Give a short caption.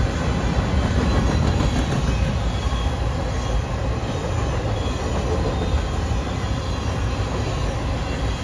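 Freight train of covered hopper cars rolling past: a steady rumble and clatter of steel wheels on the rails, unbroken throughout.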